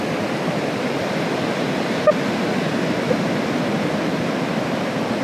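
Steady rushing noise of surf on a beach, with one short sharp squeak about two seconds in.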